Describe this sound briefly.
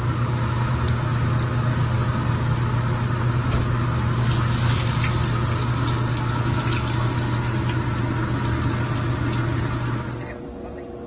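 Catfish fillets frying in a commercial deep fryer: hot oil bubbling and sizzling steadily over a low, even hum of kitchen machinery.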